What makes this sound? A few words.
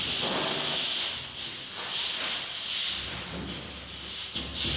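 gypsum board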